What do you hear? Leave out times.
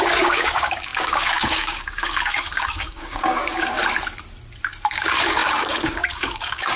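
A wide paintbrush stirring lime whitewash in a bucket: wet, sloshing swishes in repeated strokes. The liquid iron oxide pigment is being mixed in, turning the paint red.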